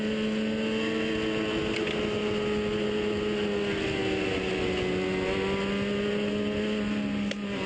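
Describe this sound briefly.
Ski-Doo XP 600 SDI two-stroke snowmobile engine, fitted with an aftermarket Dynoport pipe and Big Core Barker exhaust, running down a trail. Its pitch drops and climbs back several times as the throttle is eased and reopened.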